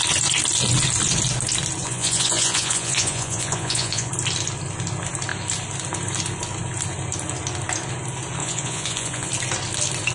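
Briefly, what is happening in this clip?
Besan-battered boiled eggs deep-frying in mustard oil in a pan: a steady crackling sizzle of the bubbling oil, with a few light clicks scattered through it.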